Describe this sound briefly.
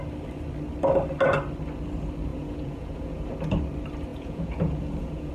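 A tin can and a wooden spoon knocking against a steel pot and counter as tomato sauce is emptied into a pot of vegetable soup and stirred: a few scattered clunks.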